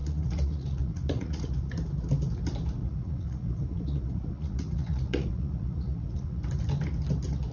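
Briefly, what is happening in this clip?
Typing on a computer keyboard: an irregular, continuous run of quick key clicks over a steady low hum.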